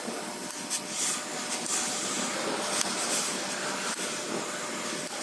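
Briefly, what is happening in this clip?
Oxy-fuel gas torch burning with a steady hiss, its flame heating a bent chassis frame beam so the beam can be straightened.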